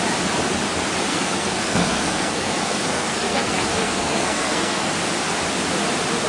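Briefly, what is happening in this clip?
Steady rushing noise of an indoor competition swimming pool hall.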